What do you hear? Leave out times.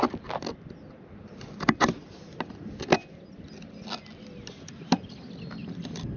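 Irregular clicks, clinks and knocks of hand tools working on the anchor windlass's nuts and bolts.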